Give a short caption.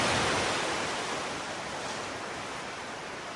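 Small sea waves breaking on a sandy beach.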